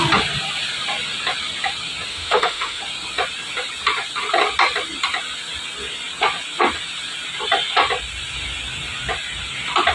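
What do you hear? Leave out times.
Irregular metal clicks and knocks as a motorcycle cylinder block is set in place and clamped on a cylinder boring machine.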